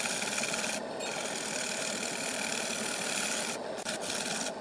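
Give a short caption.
Turning tool cutting the face of a wooden disc spinning on a wood lathe: a continuous scraping hiss of shavings peeling off.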